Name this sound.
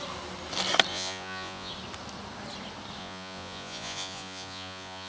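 outdoor ambience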